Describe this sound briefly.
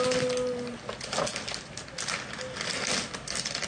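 Foil blind bag of a Funko Mystery Mini figure being crinkled and torn open by hand.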